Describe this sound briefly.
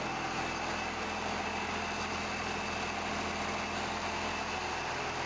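1999 Dodge Ram's 5.9-litre 24-valve Cummins inline-six diesel idling steadily, straight-piped through a 5-inch stack with a Holset turbo.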